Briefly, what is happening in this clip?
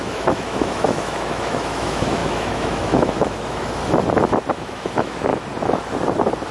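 Wind buffeting the microphone over the rush of sea water along a moving boat's hull, broken by frequent short, irregular splashes.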